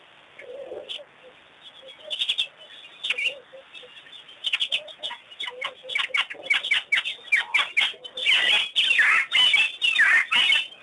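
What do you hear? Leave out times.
Birds calling at a waterhole.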